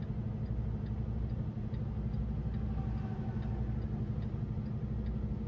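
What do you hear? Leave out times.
Semi-truck diesel engine running steadily at low speed, heard from inside the cab.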